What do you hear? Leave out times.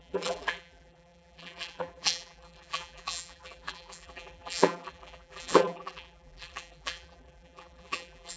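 Metal clinking and knocking as bolts are worked into a steel dumbbell rack frame with hand tools: irregular sharp clicks and taps.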